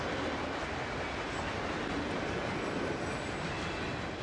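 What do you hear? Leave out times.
Freight train cars rolling past on the rails: a steady, loud rumble of wheels with scattered clatter of wheel clicks over rail joints.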